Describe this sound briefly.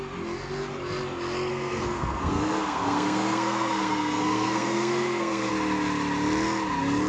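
Pickup truck's LS3 V8 revving hard and held high while the truck spins donuts, its rear tyres squealing continuously. The engine pitch wavers with the throttle and dips briefly a few times.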